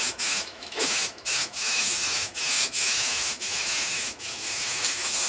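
Aerosol can of weld-through primer spraying onto a bare steel wheel-arch panel: a hiss in a run of short bursts, broken by brief gaps, that stops abruptly at the end.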